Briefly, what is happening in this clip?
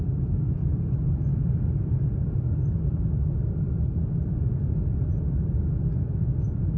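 Airbus A330 jet engines at takeoff power, heard inside the cabin over the wing.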